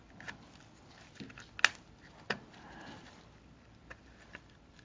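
Light clicks and taps of a Makita power-tool battery pack being handled and pressed into its plastic casing, a few separate sharp clicks with the loudest about one and a half seconds in.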